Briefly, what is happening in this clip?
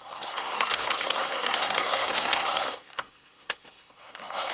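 Electric sewing machine stitching fabric.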